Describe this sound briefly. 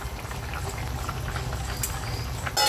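Large pot of curry simmering on a gas stove: a steady low rumble of the burner and bubbling sauce.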